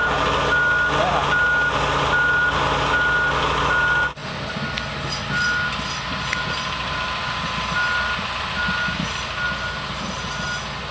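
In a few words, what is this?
reversing alarm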